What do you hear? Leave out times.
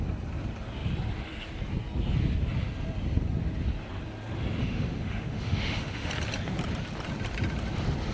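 Wind buffeting the microphone during a chairlift ride, a gusty low rumble throughout.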